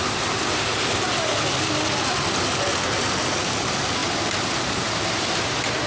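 Steady running noise of battery-powered Plarail toy trains on plastic track, over faint voices. Two short sharp clicks in the second half.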